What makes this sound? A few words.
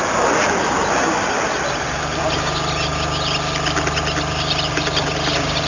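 engine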